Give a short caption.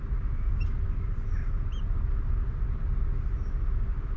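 Outdoor ambience around a flock of chickens: a steady low rumble.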